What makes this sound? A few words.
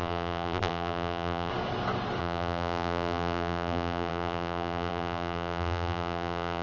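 milling machine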